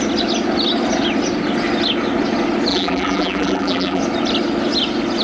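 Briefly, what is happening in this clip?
Distant steady drone of a departing ex-DB class 221 (V200.1) diesel-hydraulic locomotive working on its one serviceable engine.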